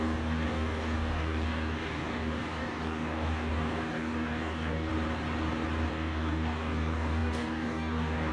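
Steady machine hum with a low drone and an even hiss, like a running fan or motor.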